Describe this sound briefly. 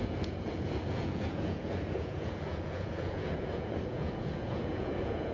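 TasRail diesel locomotives 2054 and 2051 passing close by with a deep engine drone.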